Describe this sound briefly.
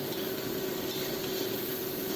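Tempeh and salted fish sizzling in a wok while a metal spatula stirs and scrapes the pan, with small scattered clicks from the spatula. A steady hum runs underneath.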